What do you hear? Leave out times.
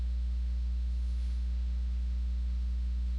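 Steady low electrical hum with faint overtones, unchanging throughout.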